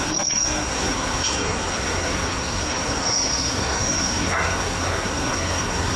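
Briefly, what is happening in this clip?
Open-air field ambience with a steady low rumble. A few short, high-pitched chirps or pips cut through it.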